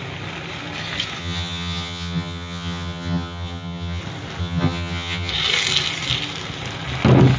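Radish-stuffed paratha on a hot tawa with a faint hiss of cooking as it is pressed and turned by hand, with a few knocks; the two loudest come in the last two seconds.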